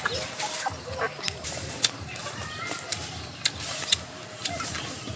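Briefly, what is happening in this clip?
Chickens clucking as they forage, short calls scattered through, with several sharp clicks standing out above them.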